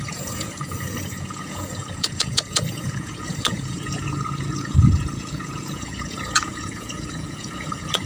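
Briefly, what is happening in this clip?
Small sharp wet clicks and pops from the water and mud at an eel burrow, in short clusters.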